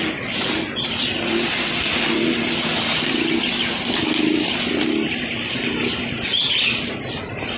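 Forest ambience: a steady high-pitched insect drone with a few faint bird calls over it.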